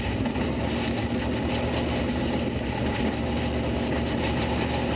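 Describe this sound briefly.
UMP dirt modified's V8 engine, heard close behind the car.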